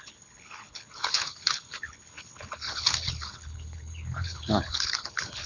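Footsteps crunching and rustling through dry plant litter and undergrowth, with scattered small snaps, over a steady high insect hum.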